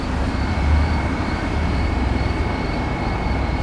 neoscenes: guys late at night
NY, USA, 8 August 2008